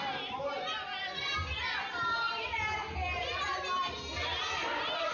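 Small crowd chattering and calling out in a hall, with many children's voices among it.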